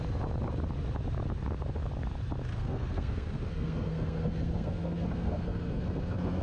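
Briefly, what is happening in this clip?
Kawasaki Z900RS's 948 cc inline-four engine running while the bike is ridden, its pitch rising and falling with throttle and gear changes. Heavy wind noise on the microphone runs under it.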